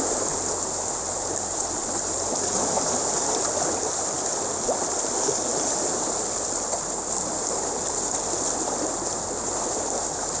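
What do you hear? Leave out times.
Sea water washing and trickling over shoreline rocks, a steady rushing wash that swells gently now and then.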